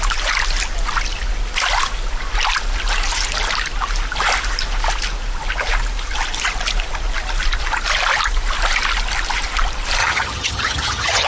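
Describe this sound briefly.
Bubbling, trickling water, heard as a string of short irregular bubbly pops over a steady low hum.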